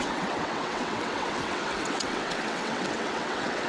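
Creek water running steadily over the streambed, with one short sharp click about two seconds in.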